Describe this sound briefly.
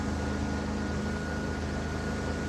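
Carpet-cleaning extraction machine running, a steady engine-and-vacuum drone: a low hum with a thin constant whine above it and brief hissing surges now and then.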